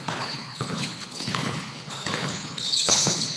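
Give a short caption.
A basketball bouncing and thudding irregularly on a gym floor, each hit echoing in the hall, with short high-pitched sneaker squeaks on the court in between.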